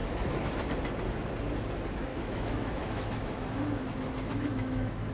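A train running on rails: a steady, even rumble with a few faint ticks.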